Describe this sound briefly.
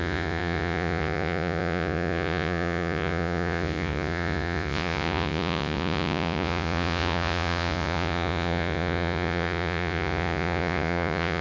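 Suzuki Raider R150 Fi motorcycle's single-cylinder engine running under way on an aftermarket Aracer ECU.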